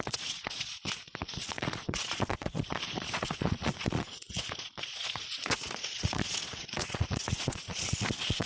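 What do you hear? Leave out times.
Footsteps through dry leaf litter and undergrowth in a banana grove, a dense run of irregular sharp clicks and snaps from twigs and dry leaves underfoot and brushing past.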